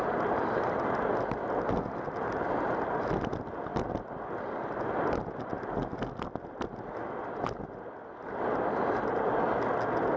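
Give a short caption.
Bicycle ride on cracked asphalt heard from a bike-mounted camera: a steady rush of wind on the microphone and tyre noise, with scattered sharp clicks and knocks from the bike. It eases off briefly a few times.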